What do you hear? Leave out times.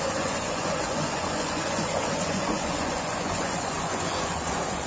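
Fast water rushing through a narrow concrete irrigation channel, a steady wash of flowing water.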